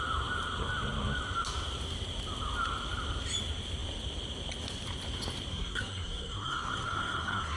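Outdoor insect ambience: a steady high drone, joined by a lower chirring that comes and goes in stretches of a second or two, over a low rumble.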